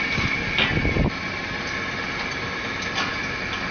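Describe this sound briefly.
Steady machine hum with a high whine.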